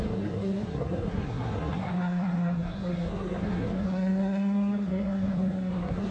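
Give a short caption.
Inline-four sport motorcycle engine under way, with a steady rush of wind noise.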